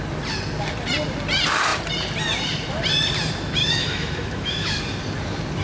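A string of short, high chirping animal calls repeated every half-second or so, with one louder, harsh call about two seconds in.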